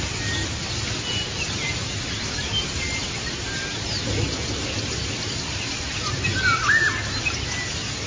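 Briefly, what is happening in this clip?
Outdoor nature ambience: birds chirping and calling in short notes over a steady background hiss.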